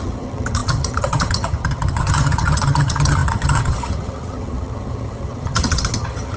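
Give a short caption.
Typing on a computer keyboard.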